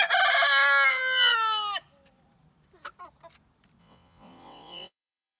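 Rooster crowing once, a single cock-a-doodle-doo lasting about two seconds and falling in pitch at the end, followed by a few faint clucks.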